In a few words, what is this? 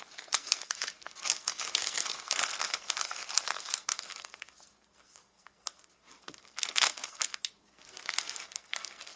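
snack wrapper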